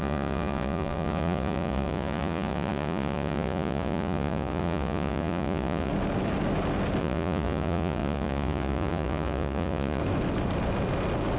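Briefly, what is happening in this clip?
Helicopter in flight heard from on board: the rotor and engine make a steady, loud drone with a constant low hum, over a rush of noise.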